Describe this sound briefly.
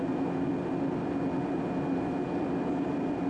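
JR 115 series electric train standing at the platform, its underfloor equipment giving a steady, even hum with several fixed tones.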